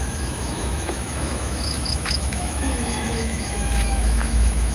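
Night insects: crickets chirping in short high trills over a steady background hum. There are a few faint clicks, and a low rumble about four seconds in.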